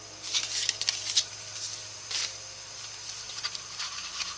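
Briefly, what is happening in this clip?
Cardstock pages and flaps of a handmade paper folio handled by hand: paper rustling and swishing with light taps and ticks.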